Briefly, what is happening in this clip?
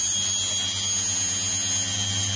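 Washing machine universal motor running steadily under a TDA1085C tachogenerator-feedback speed controller, a steady electric hum and whine. Fingers pressed against the pulley load it, and the low hum swells a little a few times as the controller raises the voltage to hold the speed.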